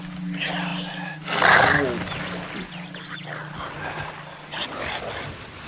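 A wounded man groaning and crying out in pain, in several bursts; the loudest, about one and a half seconds in, falls in pitch. Under the cries runs a steady low drone.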